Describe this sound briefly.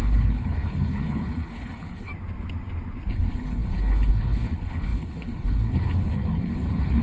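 Double-decker bus and surrounding car traffic moving slowly, heard from the bus's upper deck: an uneven low rumble of engines and tyres that rises and falls in loudness.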